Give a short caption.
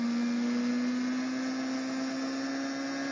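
Radio-controlled MD 500 scale model helicopter running with a steady mechanical whine.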